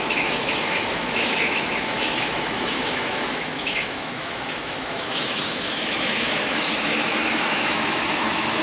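Steady gushing rush of water draining through a siphonic rainwater roof outlet running full bore, at about 33 litres per second.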